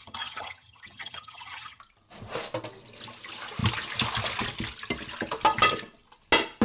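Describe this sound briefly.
Kitchen tap running into a stainless steel pot of cut fish pieces in the sink, the water splashing over them.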